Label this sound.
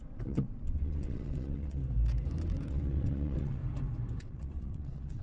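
car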